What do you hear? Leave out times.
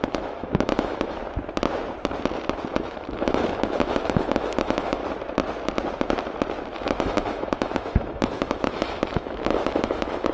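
Firework rockets and firecrackers going off in a dense, irregular stream of bangs and pops.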